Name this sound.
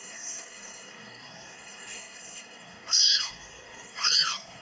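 cat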